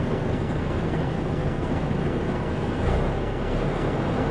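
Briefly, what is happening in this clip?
John Deere tractor's diesel engine running steadily just after starting, with a few faint clicks.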